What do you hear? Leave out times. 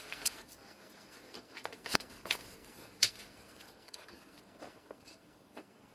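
Hard plastic parts of a tricopter frame being handled and fitted together: a few sharp clicks and taps.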